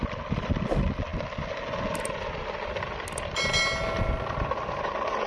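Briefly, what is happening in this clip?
Plastic toy truck and its train of trailers rolling over rough asphalt as it is pulled on a string, a steady gritty rolling noise with irregular low thumps.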